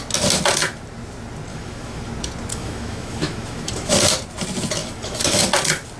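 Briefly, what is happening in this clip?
Industrial lockstitch sewing machine running in four short bursts of a few stitches each, tacking down a belt loop on suit trousers.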